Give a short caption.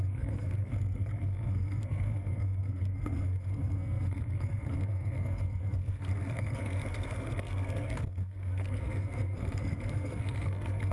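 Steady low rumble of road vibration and wind heard through a seat-post-mounted action camera's waterproof housing as a bicycle rolls over wet pavement.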